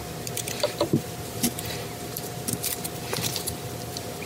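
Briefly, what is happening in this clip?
Gloved hands handling small plastic parts.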